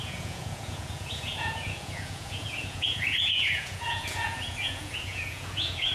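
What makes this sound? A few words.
bulbul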